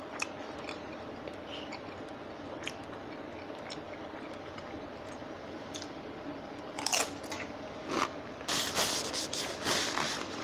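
Someone biting and crunching a Spicy Nacho Doritos tortilla chip dipped in queso: a run of sharp crunches starting about six and a half seconds in, over a steady low hum.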